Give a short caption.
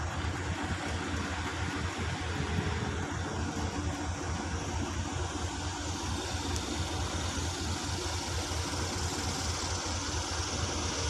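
Heavy diesel engine idling close by with a steady low throb. The engine noise grows slowly louder as a loaded logging truck approaches.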